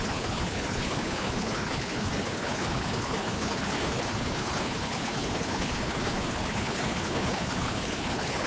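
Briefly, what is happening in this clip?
Creek water rushing: a steady, even hiss.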